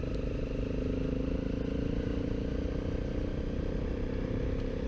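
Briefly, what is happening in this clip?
Motorcycle engine running steadily while riding, over a constant low rumble.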